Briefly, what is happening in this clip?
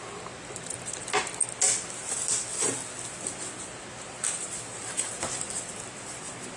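Cardboard box and a plastic-sleeved art print being handled: scattered crinkles, rustles and sharp little clicks.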